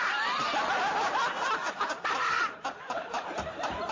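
Studio audience laughing loudly, easing off briefly about three-quarters of the way through.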